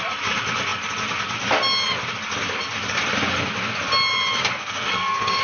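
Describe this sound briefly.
Chevrolet El Camino's engine running as the car drives slowly down the trailer ramps.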